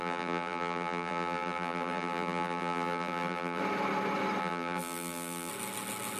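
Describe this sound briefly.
Metal lathe running steadily with a steady whine while a drill bit in the tailstock chuck bores the centre of a small spinning metal workpiece.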